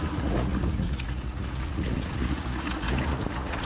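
Wind buffeting the microphone of a bicycle-mounted camera while riding, a steady low rumble with no speech over it.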